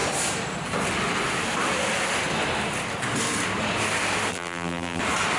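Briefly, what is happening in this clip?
Factory workshop noise.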